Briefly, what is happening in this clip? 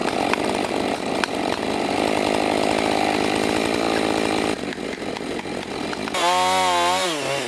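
Husqvarna 445 two-stroke chainsaw with a 16-inch bar cutting into the butt of a 24-inch eastern white pine to fell it. The engine revs up and down in stretches, and for long spells runs at a steadier, lower note with the chain in the wood.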